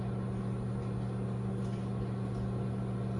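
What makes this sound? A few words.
kitchen fan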